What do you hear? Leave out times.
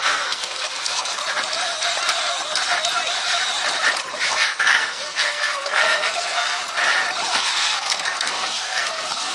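Sur-Ron Light Bee electric dirt bike's motor whining, its pitch rising and falling with speed, over a steady rush of tyre and trail noise.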